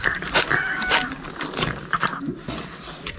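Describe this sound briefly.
Two cats eating wet meat food from a plastic tub: quick, irregular chewing, crunching and lip-smacking clicks.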